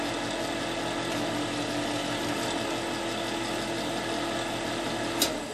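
Knapp-Monarch electric fin heater's fan running with a steady hum, its fan blade seemingly a little loose. Near the end a single sharp click, and the fan sound winds down, as the thermostat control is turned and switches off.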